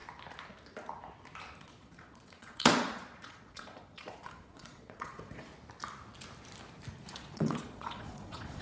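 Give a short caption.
A dog chewing and crunching a hard treat.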